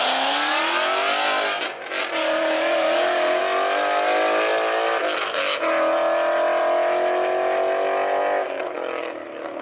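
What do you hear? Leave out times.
Drag-race vehicles' engines accelerating hard down the strip, their pitch climbing and dropping back several times as they shift gears.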